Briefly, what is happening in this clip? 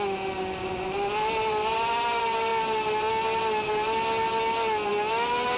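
Tricopter's electric motors and propellers whining, heard up close from the onboard camera.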